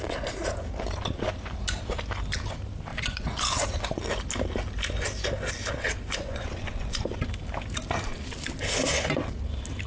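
Close-miked chewing and crunching of a crisp papad (fried lentil wafer): many short crackles and wet mouth clicks, with a louder cluster of crunches near the end.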